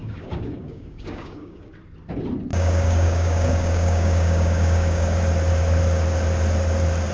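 A boat's engine running steadily with a low hum, cutting in abruptly about two and a half seconds in and cut off just before the end. Before it comes quieter, irregular noise.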